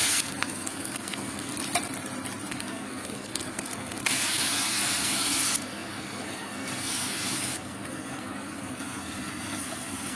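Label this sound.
frying food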